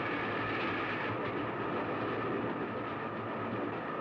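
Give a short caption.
Steam train on the rails.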